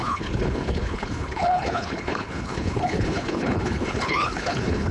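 Wind buffeting the microphone over water sloshing and lapping around a pedal-powered water-cycle boat on choppy water.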